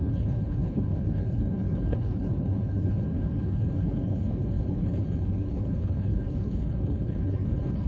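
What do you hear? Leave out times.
Airliner's turbofan jet engine heard from inside the cabin as the plane rolls along the runway: a loud, steady rumble with a thin steady whine above it.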